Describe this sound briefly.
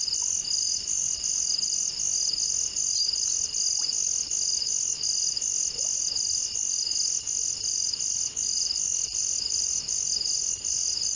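Night insects calling.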